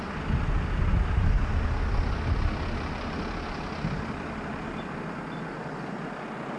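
Motorcycle engine running while the bike rides along, with a louder low rumble for about two seconds near the start.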